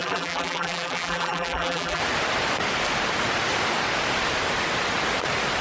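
Steady outdoor wind noise, with a few light taps and one sharper knock about two and a half seconds in as camping gear, including a stuffed sleeping bag, is handled on a plastic tarp.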